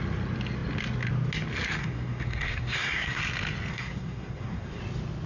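Plastic toy garbage truck being handled and pushed across rough concrete: a few sharp plastic clicks, then gritty scraping as its wheels roll over the grit.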